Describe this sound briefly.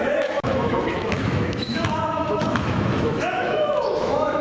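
Basketball dribbling and bouncing on a gym floor, with players' indistinct voices and calls echoing in a large hall.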